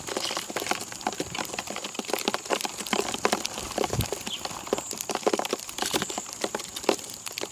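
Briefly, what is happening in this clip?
Birds pecking at scattered feed, a dense irregular run of quick small taps, with now and then a brief high chirp over a faint steady high tone.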